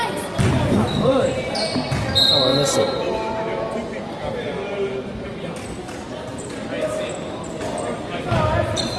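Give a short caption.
Basketball game in a gym: a basketball dribbled on the wooden court with repeated bounces, under the calls and shouts of players and spectators.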